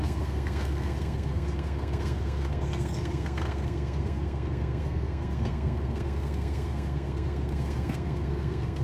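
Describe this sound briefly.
Cummins ISL9 diesel engine of a NABI 40-SFW transit bus, heard from inside the bus, running with a steady deep drone.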